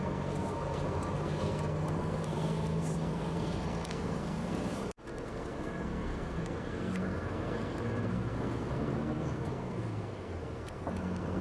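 Steady engine and road noise of a moving road vehicle heard from inside the cabin, cutting out abruptly for a moment about five seconds in.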